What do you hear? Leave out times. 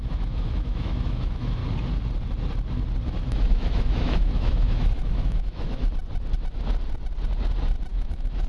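Motor vehicle's engine running with steady low engine and road rumble, heard from on board as it drives along.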